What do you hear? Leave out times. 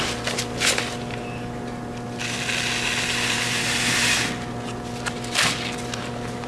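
Small plastic bag and paper crinkling and rustling, with scattered light clicks and scrapes, as shredded cell-phone particles are handled into a bag.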